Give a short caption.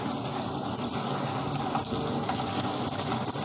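Paneer-and-potato koftas deep-frying in hot oil in a steel pot: a steady sizzle with sharp crackles and pops scattered throughout.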